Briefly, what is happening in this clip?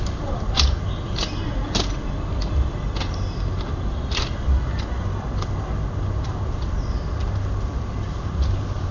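Outdoor city street ambience: a steady low rumble with scattered sharp clicks and taps at irregular intervals.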